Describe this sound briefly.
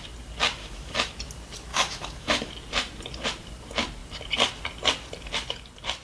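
Someone chewing a mouthful of crisp seasoned soybean sprouts.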